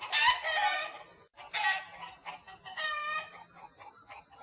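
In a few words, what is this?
chicken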